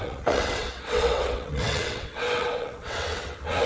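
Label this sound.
breathing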